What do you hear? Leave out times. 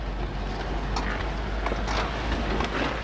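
Off-road truck's engine running under load, heard from inside the cab.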